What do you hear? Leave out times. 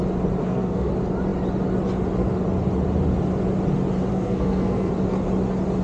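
Car driving at a steady pace: continuous road and engine rumble with a constant low hum running under it.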